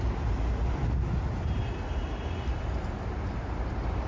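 Outdoor city ambience: a steady low rumble of distant traffic mixed with wind on the microphone.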